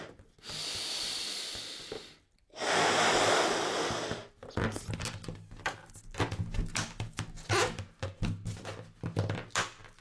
Sound effects > Natural elements and explosions
Inflating balloon and tying knot 2
Subject : A dude Inflating a balloon. Then tying a knot (over two fingers, pinch it, pass the band over) Date YMD : 2025 July 25 Location : Indoors. Rode NT5 with a NT45-o Omni capsule. Weather : Processing : Trimmed and normalised in Audacity.
FR-AV2, inflate, Rode, NT45-o, Tascam, omni, omni-mic, knot, ballon, blowing, Inflating, indoor, mouth, Balloon, male, human, unprocessed, rubber, NT5-o, NT5o, tying, baloon